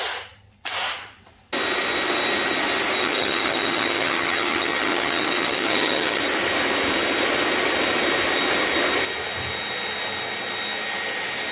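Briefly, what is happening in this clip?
Short clicks and knocks of parts and tools being handled.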